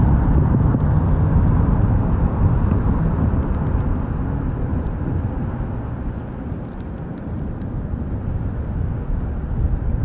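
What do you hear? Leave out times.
Road traffic on a bridge.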